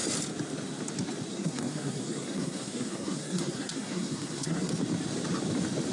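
Open safari game-drive vehicle driving along a sandy dirt track: a steady low engine and road rumble, with a few faint high ticks.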